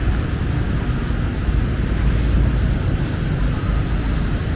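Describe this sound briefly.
Steady rumble of street traffic, heaviest in the low end, without clear separate events.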